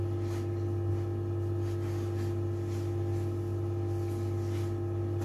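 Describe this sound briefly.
Hands rubbing and tossing a crumbly sellou mixture in a large bowl, giving soft irregular rustles, over a steady low hum.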